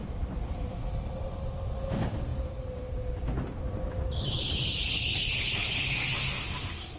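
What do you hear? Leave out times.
Electric go-kart running at racing speed.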